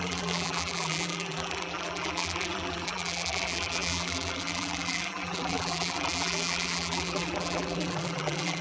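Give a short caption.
Side-by-side UTV engines running across sand, the revs rising and falling again and again, with a steady high whine throughout.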